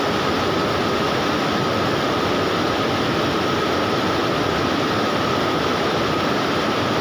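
Steady rush of river water pouring over a low concrete weir, an even unbroken roar of falling water.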